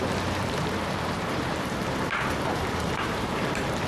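Low, steady sizzle from food in a kadhai on the stove, with a few sharp clicks of a spatula against a steel bowl in the second half.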